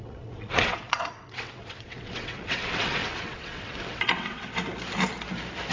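Kitchen handling sounds: a few sharp clinks and knocks of a pot and utensils being set down and moved, with a stretch of rustling in the middle.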